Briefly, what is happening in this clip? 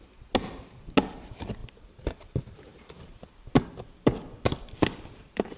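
A heavily taped cardboard box being opened by hand: irregular scraping and ripping of packing tape and cardboard, with sharp cracks and snaps.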